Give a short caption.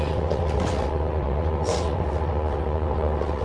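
Steady low mechanical hum of room background, with a few soft rustles and clicks as someone moves about handling things.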